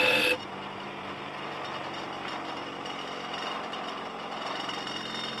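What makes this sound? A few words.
bench grinder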